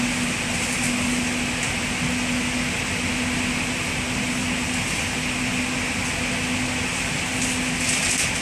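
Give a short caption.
Steady running noise inside a moving passenger train carriage, with a constant hum that creeps slightly up in pitch.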